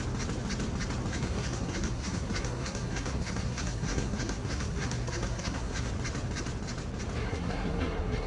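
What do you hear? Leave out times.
Steam locomotive of a rack railway working uphill, a steady, evenly repeating mechanical rhythm with a constant low rumble underneath.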